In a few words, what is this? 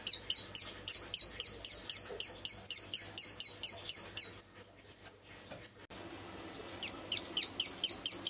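prinia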